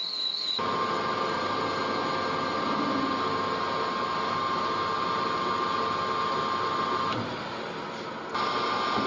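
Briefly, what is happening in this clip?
Lathes running and turning workpieces, heard as a string of short clips that change abruptly at each cut.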